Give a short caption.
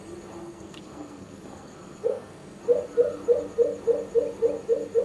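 Male pheasant coucal calling: a long run of deep hooting notes that speeds up as it goes.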